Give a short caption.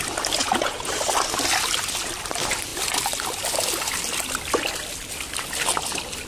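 Shallow muddy water trickling and splashing around a fishing net as it is hauled in.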